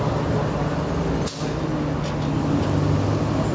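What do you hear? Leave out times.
Heavy truck diesel engine idling steadily.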